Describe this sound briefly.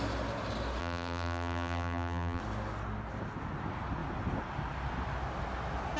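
Semi-truck horns honking over the steady rumble of passing diesel trucks and road traffic.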